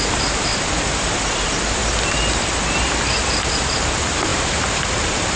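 Steady high-pitched chorus of insects trilling at dusk. A faster pulsing note joins it twice, near the start and around the middle, and there are a few faint short chirps.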